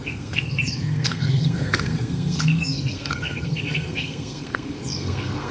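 Birds chirping: short, high calls that sweep downward, repeated every second or two, with other chirps among them, over a low steady hum.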